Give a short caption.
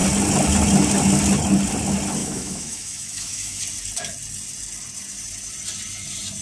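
Arctic L800TA washing machine running, its motor driving the drum through the belt and pulley with a steady hum and a hiss.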